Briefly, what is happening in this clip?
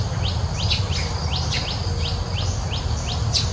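Outdoor ambience.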